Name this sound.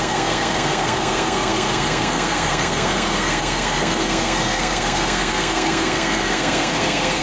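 boring mill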